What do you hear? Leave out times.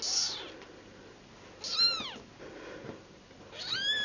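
A young lilac British Shorthair kitten meowing while held in hands.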